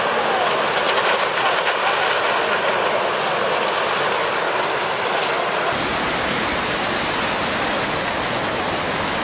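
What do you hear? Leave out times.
Steady, loud rushing noise of tsunami floodwater.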